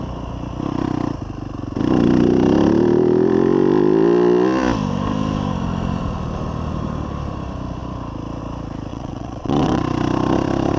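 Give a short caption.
2024 Yamaha YZ250F's 250 cc four-stroke single-cylinder engine ridden hard, revving up through the gears with a quick drop in pitch at each shift.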